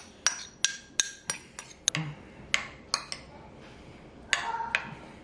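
Metal spoon clinking against ceramic bowls: a run of quick sharp taps, about three a second, then a short softer scrape as the spoon stirs through rice and shrimp.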